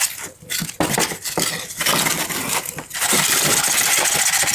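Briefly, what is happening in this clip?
Hand sanding of weathered wooden lantern frames with a sheet of sandpaper: a steady, scratchy rubbing, broken by a few short pauses.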